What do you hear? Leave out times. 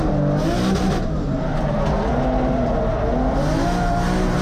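Inside the cabin of a drifting Toyota Mark II (JZX100): the engine runs hard.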